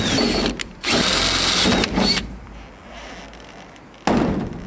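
Handheld drill boring through the bus's sheet-metal roof in two bursts, the motor whining and changing pitch, the second burst stopping about two and a half seconds in. A single sharp knock follows about four seconds in.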